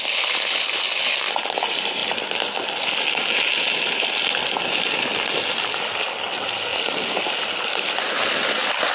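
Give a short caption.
Open wood fire crackling with sharp pops under a foil-wrapped whole fish on a wire grill, with a steady sizzle and hiss of cooking.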